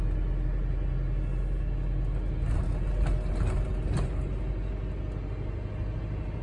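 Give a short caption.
Steady low rumble of a truck's engine and tyres, heard from inside the cab while driving.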